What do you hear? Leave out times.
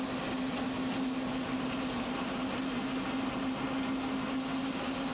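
Bus engine running steadily while driving, heard from inside the driver's cab as a constant low drone over road and rattle noise.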